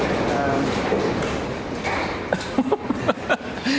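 Gusty wind noise: a dense low rumble that eases a little after about two seconds, with a few short knocks in the second half.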